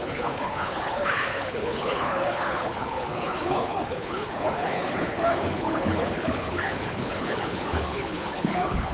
Prague, Czech Republic - YMCA swimming pool
around the inner swimming pool at YMCA - Young Men's Christian Association at Na Poříčí street.